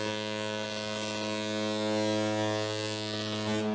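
Mein Schiff cruise ship's horn sounding one long, deep, steady blast, the ship's departure signal on leaving port; it cuts off near the end.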